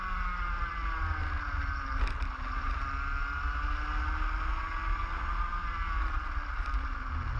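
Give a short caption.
Racing kart engine heard onboard, its revs climbing along the straights and dropping sharply into the corners several times, over a steady rushing noise.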